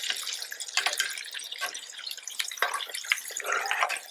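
Hot oil sizzling and crackling in a cast iron Dutch oven as breaded pieces of wild hog steak deep-fry, with several sharp clinks of a wire-mesh strainer scoop against the pot as the pieces are scooped out.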